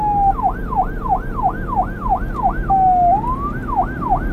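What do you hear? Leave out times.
Police siren alternating between its wail and yelp.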